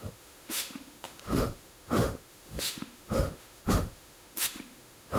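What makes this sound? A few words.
microphone windscreen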